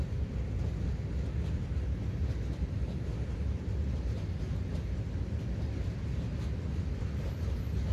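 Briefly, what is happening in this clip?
A train passing.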